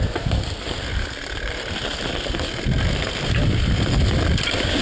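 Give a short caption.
Mountain bike descending a rough dirt singletrack: a continuous rumble and rattle of the tyres and bike over the trail, with wind on the microphone.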